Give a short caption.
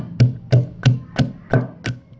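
Wooden pestle pounding chilies and garlic in a mortar: a few scattered strikes.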